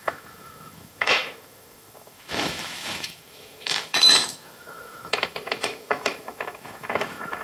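Metal bolts and hand tools clinking and knocking as bolts are started into motorcycle parts: scattered sharp clinks, the loudest about one and four seconds in with a brief metallic ring, then a quick run of light clicks near the end.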